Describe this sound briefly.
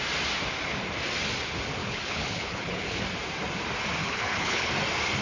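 Steam locomotive running along the track.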